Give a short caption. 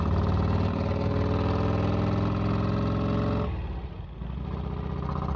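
Vincent 1000cc V-twin motorcycle engine with an open straight-through exhaust, heard from the rider's seat while riding.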